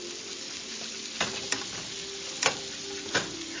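Salmon fillets and shrimp sizzling in a frying pan: a steady frying hiss, broken by four sharp clicks over the last two and a half seconds.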